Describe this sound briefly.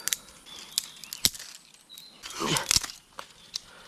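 A person moving about on foot.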